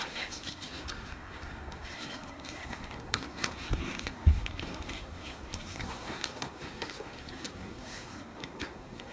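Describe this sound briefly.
A sheet of paper being folded by hand into a paper airplane, rustling and crinkling in short bursts as the folds are pressed flat on the table.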